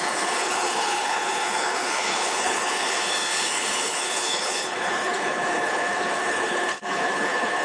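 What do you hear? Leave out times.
An electric power tool running steadily while it works wood, a constant motor whine under a rough cutting noise.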